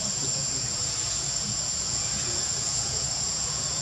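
Steady high-pitched drone of insects in the undergrowth, with a low rumble beneath it. Two brief high sounds cut through: a short squeak just after the start and a sharp click-like sound near the end.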